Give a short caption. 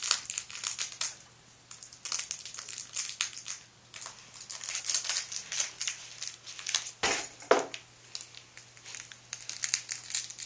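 Cairn terrier puppies scrabbling and playing on a fabric play mat, with repeated bursts of crinkling and rustling as they move over it and its toys.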